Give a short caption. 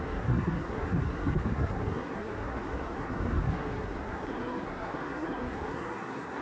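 Low, irregular rumbling under a steady background hiss, with no clear event.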